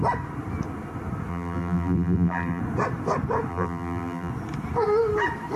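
A dog barking and yelping in short bursts, a few at a time and most busily near the end, over a steady low rumble.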